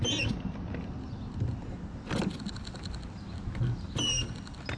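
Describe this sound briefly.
Irregular knocks, taps and scrapes as hands and tools work on a model airplane's engine and wing.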